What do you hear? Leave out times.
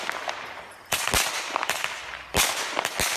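Consumer aerial fireworks bursting in quick succession.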